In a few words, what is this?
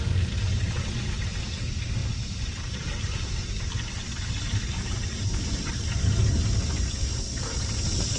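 liquid pouring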